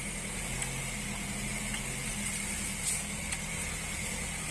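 Off-road jeep engine running steadily, heard from inside the vehicle as it crawls along a rough dirt track.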